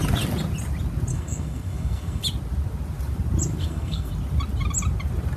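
Small songbirds at backyard feeders giving a few faint, short, high chirps, with a brief run of lower chips about four and a half seconds in, over a steady low rumble.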